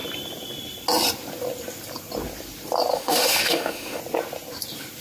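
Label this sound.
spoon in bowl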